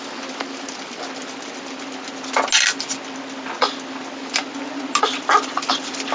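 Small metallic clicks and taps of a bicycle brake lever and grip being worked loose on the handlebar, with one sharp click about two and a half seconds in, over a faint steady hum.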